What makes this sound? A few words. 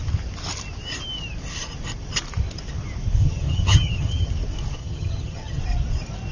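machete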